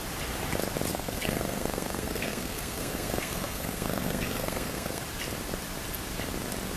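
Ragdoll cat purring close up, swelling and easing in long stretches with its breathing, with a few faint clicks.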